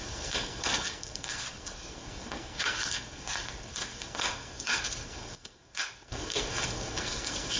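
A deck of tarot cards being shuffled and handled by hand: soft, irregular card snaps and slides, with a brief pause about five and a half seconds in.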